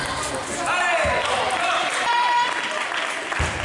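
Table tennis rally in a large sports hall: players' shoes squeaking on the court floor in short, high squeals, and feet thudding as they shift and lunge, with the ball's light clicks off bats and table.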